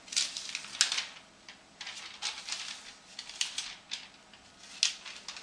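A stiff glossy paper card crinkling and tapping on a tile floor as a toddler picks it up and handles it: a string of irregular crackles and clicks, some in quick clusters.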